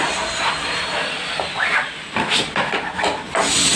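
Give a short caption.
Plastic wallpaper smoother rubbing and scraping over freshly hung wallpaper in long strokes.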